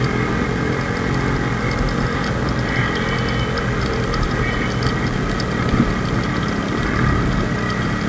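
Yamaha RX100's single-cylinder two-stroke engine running steadily at low speed on a rough trail.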